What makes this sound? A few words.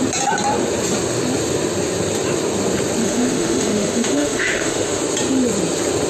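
wok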